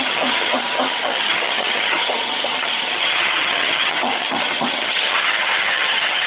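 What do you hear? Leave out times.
Post-bed industrial sewing machine stitching a leather boot upper.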